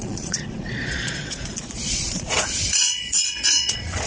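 A few light metallic clinks of loose bolts from a washing machine's transmission mount being handled in the hand. The sharpest, ringing clinks come in a quick cluster about three seconds in.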